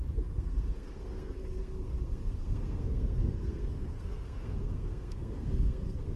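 Steady low rumble of a boat's motor running, mixed with wind buffeting the microphone.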